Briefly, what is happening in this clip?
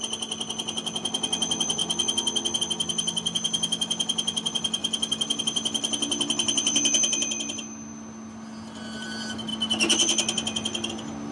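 Metal lathe facing a spinning metal gear blank, the cutting tool chattering with a high-pitched, rapidly pulsing squeal over the machine's steady hum.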